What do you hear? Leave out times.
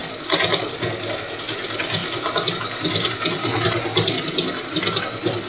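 Sewing machine stitching a decorative stitch along the seams of a quilt block.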